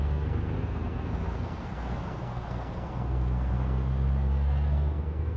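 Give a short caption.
Diesel semi-truck engines running as several tractor-trailers pull slowly past one after another, each swelling and fading as it goes by, with a thin high whistle gliding up and down.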